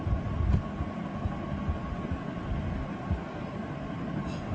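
Steady background hum and low rumble with irregular low thumps, and a faint steady tone running through it.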